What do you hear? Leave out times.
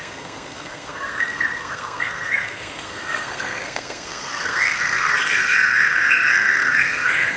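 Wild birds chirping and calling in the trees: many short calls throughout.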